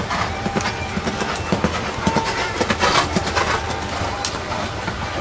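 Horse's hoofbeats on a sand arena at a canter: irregular dull knocks over a steady background.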